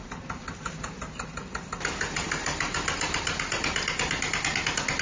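An engine running steadily with a rapid, even chugging rhythm, which gets louder about one and a half seconds in.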